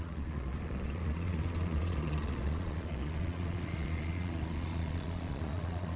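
Steady street traffic noise from motorbikes and cars running past.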